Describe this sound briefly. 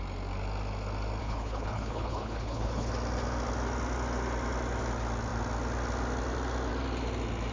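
Heavy diesel engine of an earthmoving machine running steadily under work.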